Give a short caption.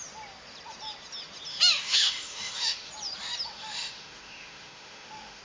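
A flock of maritacas (small Brazilian parrots) calling.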